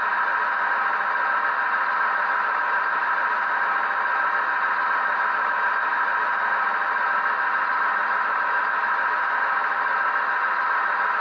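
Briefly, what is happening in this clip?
ESU LokSound 5 sound decoder playing a KiHa 261 diesel railcar's engine at idle through the HO model's small onboard speaker: a steady idle with little bass.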